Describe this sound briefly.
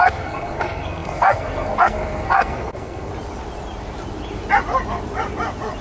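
German Shepherd barking at a helper hidden in the blind, the guarding bark of the Schutzhund bark-and-hold.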